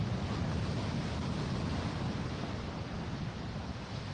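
Heavy storm surf breaking over rocks and washing up the shore: a steady rush of churning sea with no single crash standing out.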